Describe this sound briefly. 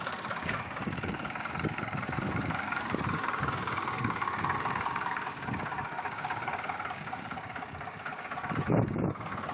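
Sonalika tractor's diesel engine running steadily as the tractor drives over a worked field.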